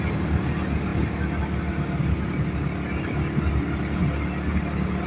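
Motorcycle engine running steadily while riding along at an even speed, with a constant low drone and no change in pace.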